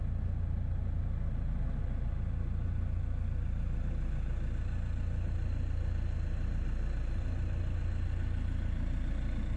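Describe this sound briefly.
A 1994 John Deere 310D backhoe's diesel engine idling steadily, the sound mostly low-pitched and even throughout.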